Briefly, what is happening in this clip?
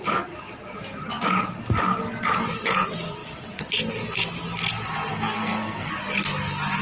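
Tailoring scissors snipping through blouse fabric, cutting a strip.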